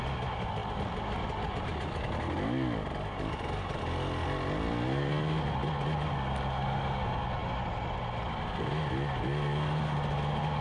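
2021 Husqvarna TE 300i 300cc two-stroke single-cylinder engine revving up and down over and over as the dirt bike is ridden over a rough trail, heard up close from a camera on the front fender. It holds two longer steady pulls, about midway and again near the end.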